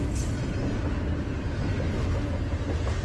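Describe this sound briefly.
Double-stack intermodal freight train's well cars rolling past close by: a steady, loud rumble and clatter of steel wheels on the rail, with a few brief high-pitched sounds along the way.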